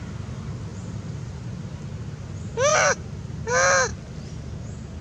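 Adult female long-tailed macaque giving two short coo calls, each rising then falling in pitch, a bit after two seconds in, the second slightly longer.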